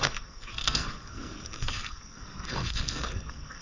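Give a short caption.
Knife cutting and scraping along a fish's backbone and ribs during filleting: an uneven run of short scrapes and small clicks.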